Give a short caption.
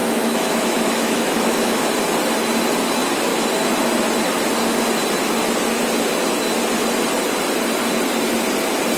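Rubber profile extrusion and vulcanization line running: a loud, steady rushing machine noise with a thin high whine held throughout.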